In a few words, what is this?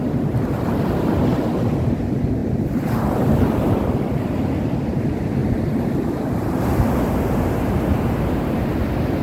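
ocean waves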